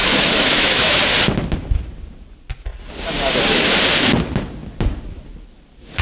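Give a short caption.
Fireworks display.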